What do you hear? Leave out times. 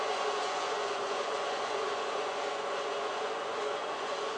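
Loud, steady rushing noise of a muddy flood torrent and storm in a cyclone, played back from a phone video through speakers.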